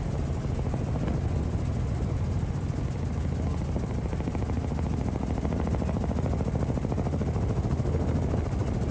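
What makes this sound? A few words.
helicopter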